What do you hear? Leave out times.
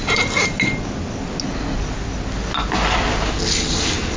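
Kitchen handling sounds of basin and utensils.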